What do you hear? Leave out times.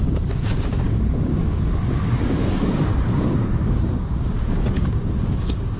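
Wind buffeting the microphone of a cyclist's camera while riding, a steady heavy low rumble.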